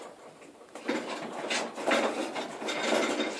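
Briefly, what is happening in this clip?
Record 050 combination plane cutting a bead along a wooden board: about a dozen short planing strokes at an uneven pace, each a brief rasping swish of the blade taking a shaving.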